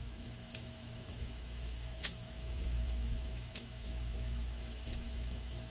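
Play-Doh being pulled and peeled away from a plastic cookie cutter, with soft sticky crackles and four sharp clicks, the loudest about two seconds in.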